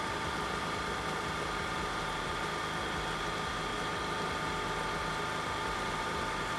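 Honda Activa scooter's single-cylinder four-stroke engine idling steadily while its carburettor air screw is slowly turned out to find the highest idle speed.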